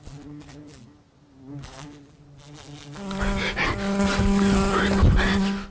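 Yellow jacket wasp buzzing in flight, faint and wavering in pitch at first, then loud and steady from about two and a half seconds in as it comes close. There is a sharp thump about four and a half seconds in, and the buzzing cuts off suddenly near the end.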